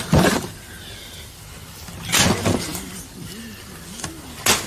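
Objects being handled and knocked about in a cardboard box: three sharp knocks, about two seconds apart, with faint rustling between.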